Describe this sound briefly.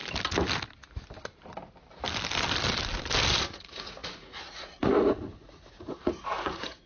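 Cardboard box and paper being handled: rustling and scraping in irregular spells, broken by sharp clicks and light metallic clinks as a tin canister and small metal parts are opened and set down on a table.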